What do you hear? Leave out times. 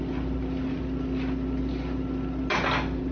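A utensil stirring and scraping in a saucepan of cheese sauce that has started to scorch on the bottom.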